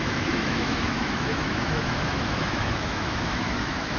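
Wind buffeting the microphone: a steady rushing noise with an uneven low rumble.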